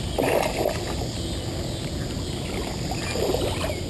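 Hooked largemouth bass splashing at the pond's surface while being reeled in, a brief splash about half a second in and a fainter one later.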